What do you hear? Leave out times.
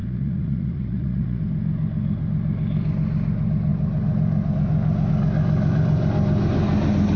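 GEU 40 and AGE 30 diesel-electric locomotives hauling a freight train, their engines running with a steady deep drone that grows louder as they approach.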